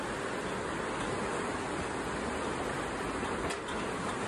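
Steady rushing of water flowing beneath a metal footbridge, an even roar that drops away suddenly at the end.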